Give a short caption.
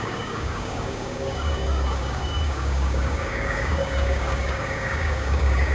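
Busy outdoor ambience of people chattering faintly.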